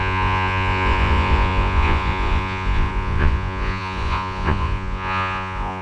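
Motorcycle on the move: steady wind and road noise rushing over the microphone, with a few small clicks in the middle.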